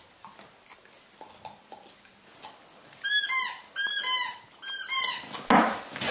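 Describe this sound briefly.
Two dogs play-fighting on a dog bed.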